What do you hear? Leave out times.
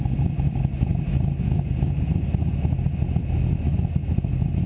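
Formula Offroad car's engine idling steadily, heard from inside the open roll-cage cockpit with the car standing still.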